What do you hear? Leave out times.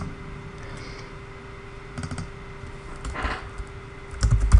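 Typing on a computer keyboard: a few separate clicks.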